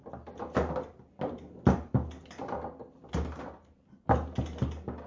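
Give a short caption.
Foosball table in play: the ball is knocked and passed between the plastic men, with rods sliding and clacking, an irregular run of sharp knocks.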